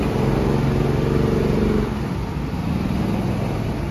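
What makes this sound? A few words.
go-kart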